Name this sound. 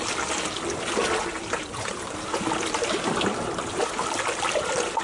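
sea waves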